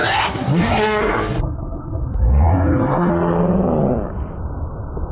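A dog yelps and whines in fright several times, in short calls that rise and fall. About halfway through comes one long low call that starts deep, rises in pitch and holds for nearly two seconds, like a moo or roar.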